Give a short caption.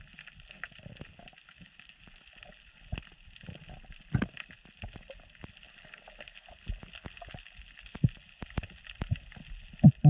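Underwater ambience on a shallow reef.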